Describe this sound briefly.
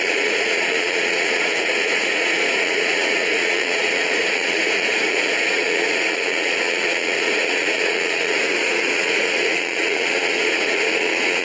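Steady hiss of a Soko G2 Galeb's Rolls-Royce Viper turbojet and rushing airflow, heard inside the cockpit in flight.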